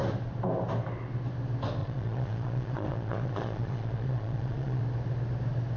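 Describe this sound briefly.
Commercial kitchen noise.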